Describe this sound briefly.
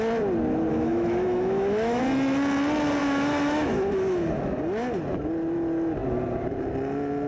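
Midget race car's four-cylinder engine heard from the cockpit at racing speed.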